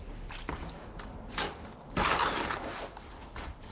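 Lime putty and sand being mixed by hand in a plastic bucket for a lime plaster: soft, gritty scraping and squishing, with one louder scrape a little past two seconds in.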